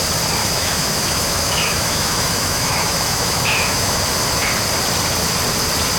桃米溪, 埔里鎮桃米里 - In the stream shore
In the stream shore, The frogs chirp
Zoom H2n MS+XY